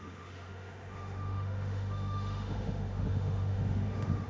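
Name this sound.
backup alarm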